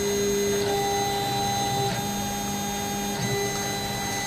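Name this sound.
3D printer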